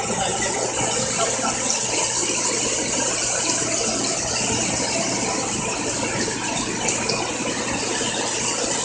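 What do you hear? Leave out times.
Flash-flood water rushing down a street in a steady, unbroken noise with a faint low hum underneath.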